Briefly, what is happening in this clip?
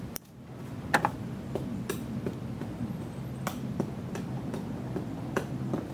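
Sparse light clicks and taps of hands working with cooking utensils.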